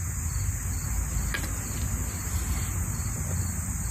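Steady chirring of crickets and other summer insects, high-pitched and continuous. A single sharp click about one and a half seconds in.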